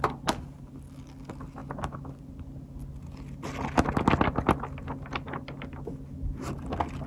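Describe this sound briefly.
Paper notebook being handled and its grid pages turned.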